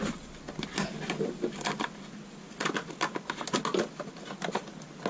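Light plastic clicks and rattles from a ZOWFUN Mobius 1:16 scale RC truck's battery compartment cover being pressed shut and the plastic chassis handled: scattered single clicks, then a quicker run of them in the second half.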